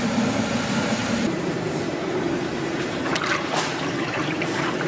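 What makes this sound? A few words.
pouring oil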